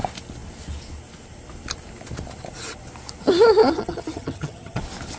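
Boston terriers rummaging at a woven fabric laundry basket: scattered light taps and scratches of paws and noses against the basket. A short wavering vocal sound a little past halfway is the loudest thing, with a brief falling tone near the end.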